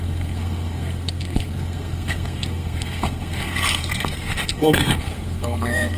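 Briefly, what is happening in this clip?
Engine of a Mercedes G320 running at a steady low hum, heard from inside the cabin.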